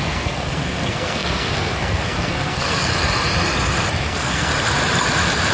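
Steady rushing of flowing water with a low rumble underneath. A brighter hiss joins about three seconds in.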